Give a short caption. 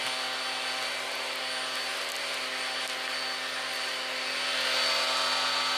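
Vacuum cleaner motor running with a dusting-brush attachment, sucking up dust and grit from a rug.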